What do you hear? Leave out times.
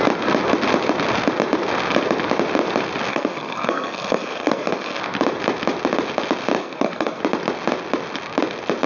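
Aerial fireworks firing in a rapid barrage.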